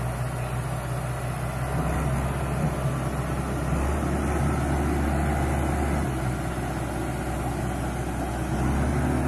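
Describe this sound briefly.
A Mahindra 605 DI tractor's diesel engine runs under load as it hauls a trailer through loose soil. The engine speed rises and falls several times.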